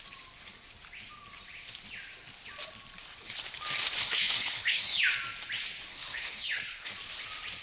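Herd of white-lipped peccaries foraging in leaf litter, with a burst of sharp clicks and a louder rising-and-falling call about three and a half seconds in. Behind it are a steady high whine and short falling whistled calls repeated about once a second.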